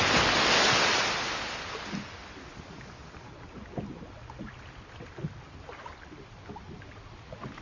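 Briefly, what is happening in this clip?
Seawater splashing beside a boat's hull.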